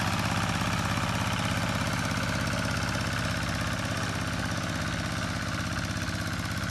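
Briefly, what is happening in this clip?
Vikyno RV125 hand tractor's single-cylinder diesel engine running steadily under load as it pulls through a flooded rice paddy, a steady knocking chug.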